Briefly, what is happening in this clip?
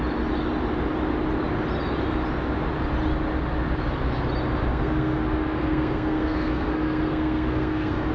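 Diesel-electric freight locomotives at the head of a loaded grain train, approaching with their engines running with a steady, unchanging note.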